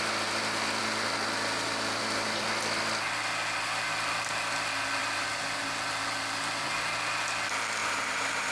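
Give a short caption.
Sock-factory machines running with a steady electric hum and a high whine. The mix of tones shifts abruptly a few times.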